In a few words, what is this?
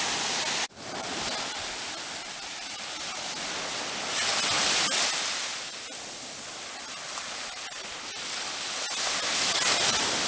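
ocean waves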